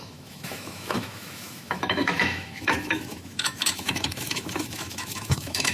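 Hand ratchet clicking in quick runs as threadlocked brake caliper bracket bolts are run in, with small metal clinks. Just before the end a loud steady noise starts.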